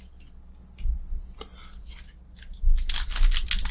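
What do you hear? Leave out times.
Foil wrapper of a Magic.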